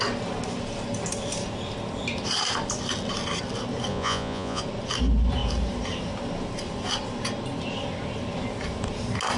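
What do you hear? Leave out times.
Kitchen handling sounds: scattered clinks and taps of utensils and containers as salt and spices are added to a bowl of flour.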